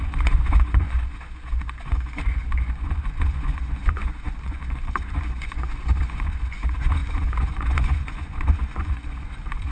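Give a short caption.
Wind buffeting the microphone of a mountain bike's onboard camera as the bike descends a rocky trail, with the continuous rattle and clatter of the bike and its tyres over stones.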